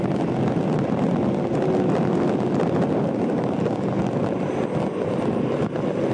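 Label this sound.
jet boat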